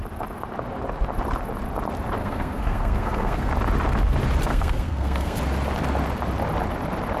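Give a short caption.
Mercedes-Benz GLE SUV driving past on a gravel track.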